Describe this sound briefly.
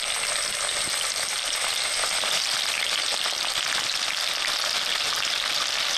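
Raw mango slices shallow-frying in hot sesame oil in an iron kadai, a dense crackling sizzle.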